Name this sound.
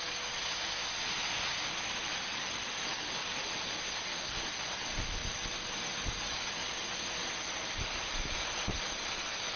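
hiss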